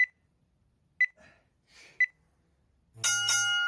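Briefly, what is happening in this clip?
Gym interval timer counting down.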